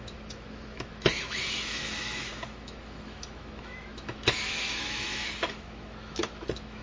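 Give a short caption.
The old solar charge regulator being worked off an electric fence charger by hand.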